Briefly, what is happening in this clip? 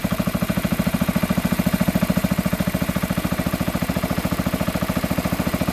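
1969 Sears Suburban Hydro-Trac garden tractor's small air-cooled engine running on its first cold start of the season.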